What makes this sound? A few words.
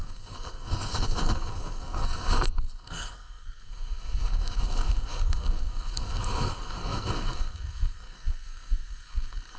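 skis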